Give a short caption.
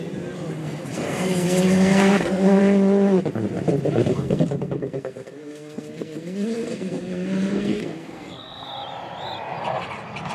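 R5-class rally cars with turbocharged four-cylinder engines driven flat out past the camera one after another. Each engine note climbs and drops back with gear changes, with a brief tyre squeal.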